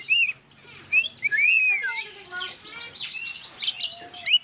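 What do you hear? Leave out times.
Cockatiels chirping: a steady stream of short rising-and-falling chirps mixed with raspier calls.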